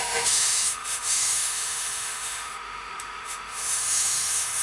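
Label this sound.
wood lathe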